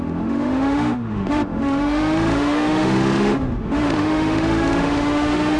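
Motorcycle engine accelerating hard, its note climbing, dipping briefly twice as the rider shifts up a gear, then climbing again; it cuts off suddenly near the end.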